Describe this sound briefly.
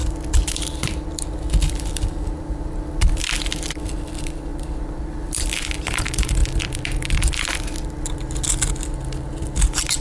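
Utility knife blade cutting and prying into a hard, coated bar of soap, with irregular crisp cracks and crunches as chunks break away and crumble. A faint steady hum sits underneath.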